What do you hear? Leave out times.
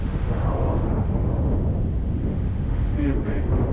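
Strong wind buffeting the microphone as a heavy, continuous low rumble, with surf washing behind it and brief voice-like fragments now and then.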